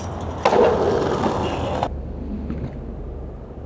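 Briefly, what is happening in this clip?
Skateboard rolling on asphalt with sharp clacks of the board.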